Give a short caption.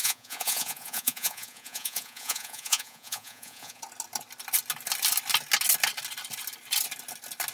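Metal hard-drive cage and drive trays in a PC case being handled and fitted, giving an irregular run of clicks and clinks.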